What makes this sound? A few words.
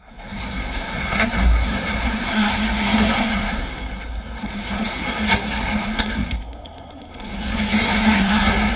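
underwater drone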